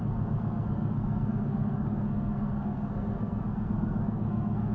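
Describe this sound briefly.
Car cabin noise while cruising at a steady 42 mph: an even drone of engine and tyre noise that holds level throughout.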